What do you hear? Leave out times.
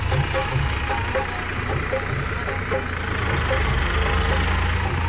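Tractor diesel engine running steadily at idle, a continuous low rumble.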